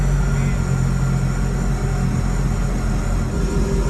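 Boat engine running steadily at low throttle: a loud, deep, even drone.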